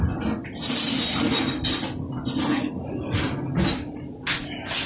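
Handling noises at a kitchen counter: a run of rustles, clicks and knocks, with a sharper knock about four seconds in, over a faint steady hum.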